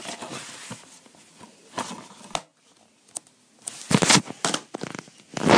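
Handling noise: a plastic DVD case being moved over a tile floor and the camera being shifted, with faint scrapes and a sharp click, then louder rustling scrapes about four seconds in and again near the end.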